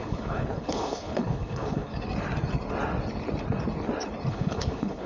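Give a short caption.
Mountain bike riding over a dry dirt trail: a steady rolling rumble of tyres on the ground, broken by frequent irregular clicks and knocks as the bike clatters over bumps.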